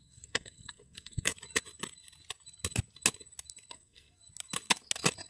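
A plastic seed packet being slit open with a small knife: irregular short ticks and crinkles of the blade catching and cutting the plastic, with a quick run of them about four and a half seconds in.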